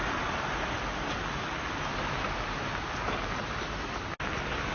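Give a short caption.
Steady hiss of rain and traffic on wet pavement.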